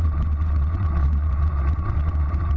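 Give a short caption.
Wind rushing over a GoPro's microphone on a bicycle descending a road at speed.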